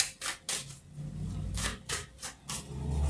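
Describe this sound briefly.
A deck of tarot cards being shuffled overhand in the hands: a run of soft, quick card slaps and riffles in small clusters.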